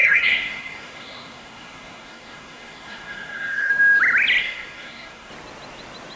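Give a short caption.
Birdsong over a steady hiss of running water.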